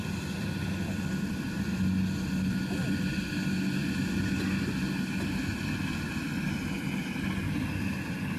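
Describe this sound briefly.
Kubota combine harvester running steadily as it harvests rice, a continuous engine drone with a fainter steady whine above it.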